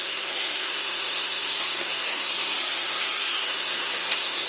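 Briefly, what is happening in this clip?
Milwaukee cordless vacuum running steadily with a constant whine, sucking loose lint and dust out of the base of a gas dryer.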